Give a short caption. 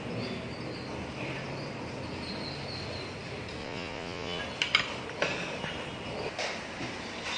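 A few light clinks and clicks of kitchen utensils against a metal pan and dishes, over a steady faint hiss.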